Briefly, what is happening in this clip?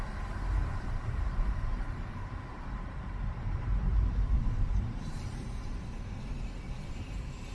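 Car driving in city traffic: a steady low rumble of engine and road noise.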